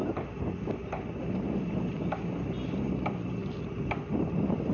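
Steady low rumble of a passenger boat's engine and hull heard from on board, with a few faint light clicks scattered through it.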